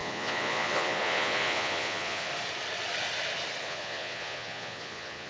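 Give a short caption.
Steady hiss and splash of churned water from a small boat's bow wave and wake, swelling and fading.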